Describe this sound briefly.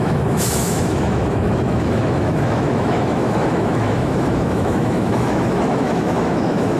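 Broad Street Line subway train running in the station, a steady loud rumble.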